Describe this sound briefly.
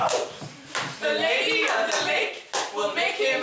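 Actors' voices on a stage, speaking and calling with wide, theatrical swoops in pitch, broken up by sharp handclaps.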